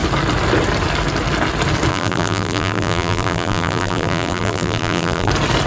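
Water and rice boiling hard in a pot of plov on high heat, a steady bubbling hiss with scattered crackles as the water boils away. A wooden spatula knocks softly against the rice and pot a couple of times, the clearest about five and a half seconds in.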